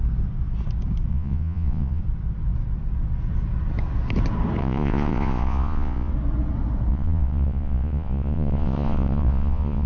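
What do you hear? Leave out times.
Car driving in city traffic, heard from inside the cabin: a steady low engine and road rumble.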